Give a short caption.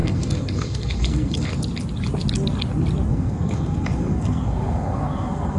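A cat eating.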